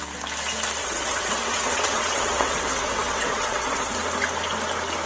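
Raw Nendran banana slices frying in hot oil: a loud, steady sizzle and bubble that starts suddenly as the slices go into the oil.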